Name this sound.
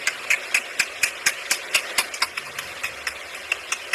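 clicking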